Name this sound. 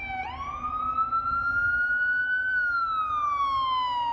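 siren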